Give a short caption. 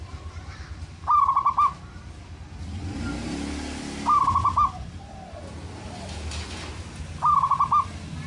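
Zebra dove (perkutut) singing.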